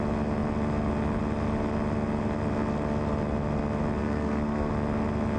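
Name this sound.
paramotor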